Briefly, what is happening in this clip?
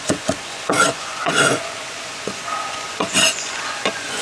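Steel cleaver chopping green chillies on a wooden cutting board.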